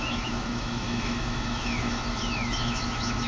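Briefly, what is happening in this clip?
Birds chirping over a steady low hum.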